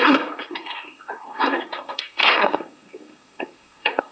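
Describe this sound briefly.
Handling noise close to the microphone: rapid clicking, rattling and rubbing in long bursts.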